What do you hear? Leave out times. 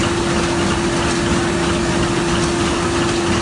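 Smyth Freccia 150 L book-sewing machine running: a steady, fast mechanical clatter over a constant hum.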